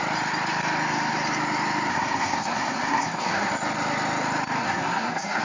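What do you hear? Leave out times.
Riding lawn mower engine running steadily under load as it tows two people sitting on boards across the grass, with a few brief knocks along the way.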